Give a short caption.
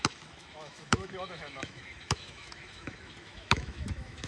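Basketball bouncing on an outdoor brick court: single sharp bounces at uneven intervals.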